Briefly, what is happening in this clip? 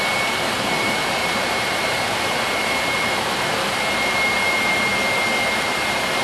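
Airbus A320 flight deck in climb: a steady rush of airflow and engine noise, with a faint high whine that drifts slightly lower in pitch.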